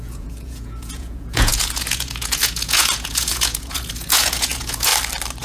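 Foil wrapper of a football trading-card pack being torn open and crinkled. After a quiet start there is a sharp rip about one and a half seconds in, then several more rips and crackles as the foil is pulled apart.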